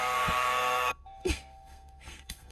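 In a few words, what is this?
doorbell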